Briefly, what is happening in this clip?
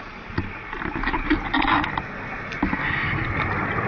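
Muffled underwater rumble and bubbling from a scuba diver's regulator exhalations, heard through a GoPro's waterproof housing.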